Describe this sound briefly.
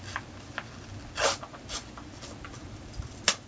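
A Dr. Jart+ sheet-mask pouch being worked and torn open by hand: scattered crinkles and crackles with a few short rips.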